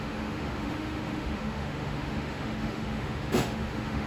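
Steady room noise with a faint low hum, broken by one short, sharp click or snap about three and a half seconds in.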